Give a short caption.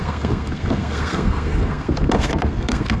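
Water lapping and slapping against a plastic sit-on-top kayak's hull, with wind on the microphone.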